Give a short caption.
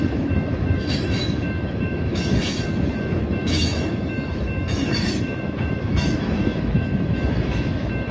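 Freight train cars rolling past at close range.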